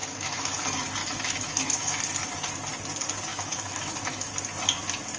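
Soya chaap pieces shallow-frying in hot oil in a kadhai, a steady sizzle full of fine crackles, with a few light taps as a perforated metal spatula turns them.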